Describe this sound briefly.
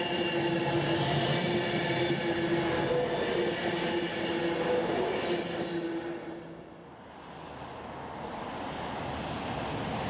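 Class 390 Pendolino electric train passing at speed.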